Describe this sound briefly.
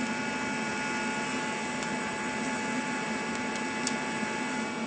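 TIG welding arc from an Alpha 200X welder burning steadily as filler rod is fed into the puddle: an even buzzing hiss with a faint high whine.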